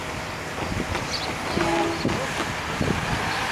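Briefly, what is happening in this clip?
Diesel locomotive air horn on an approaching freight train, sounding a multi-note chord in several blasts: a long one, a short one, another long one and a brief toot.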